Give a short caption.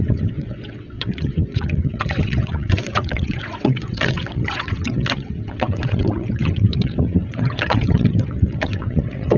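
Water lapping and slapping against a small boat's hull at sea, with many short knocks and slaps over a steady low wind rumble on the microphone.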